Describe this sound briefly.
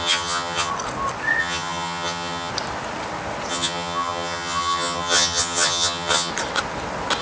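Close-up mouth sounds of eating papaya salad by hand.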